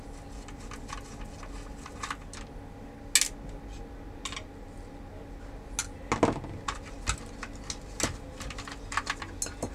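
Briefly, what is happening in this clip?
Irregular small clicks, taps and clatter of plastic and metal parts being handled and pulled apart inside an opened LCD projector.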